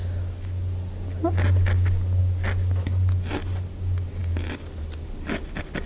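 Barbed felting needle poking repeatedly through wool into a foam felting pad, giving soft scratchy pokes at an uneven pace over a steady low hum.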